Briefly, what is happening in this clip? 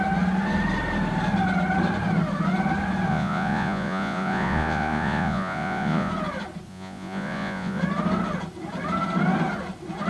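Handi Quilter HQ Simply Sixteen quilting machine stitching a quilt on its frame: a steady motor hum with a whine that rises and falls in pitch as the stitching speed changes.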